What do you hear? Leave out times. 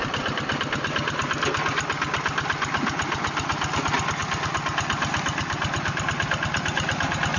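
Kubota RD 85 hand tractor's single-cylinder diesel engine running steadily with a rapid, even chugging while it pulls a plough through the paddy.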